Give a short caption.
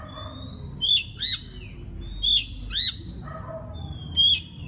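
Caged Oriental magpie-robin (kacer) singing.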